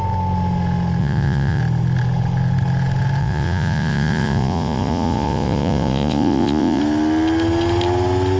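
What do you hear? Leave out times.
Stock Aprilia Tuono V4's V4 engine pulling hard on track.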